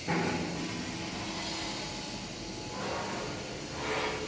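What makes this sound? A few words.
mechanical noise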